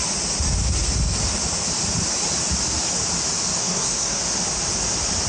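Steady high-pitched outdoor hiss, with low rumbles of wind on the microphone about half a second in and again near the end.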